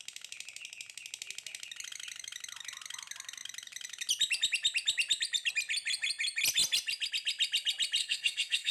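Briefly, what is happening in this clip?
Lovebird singing its long "ngekek": an unbroken, very rapid high-pitched chattering trill.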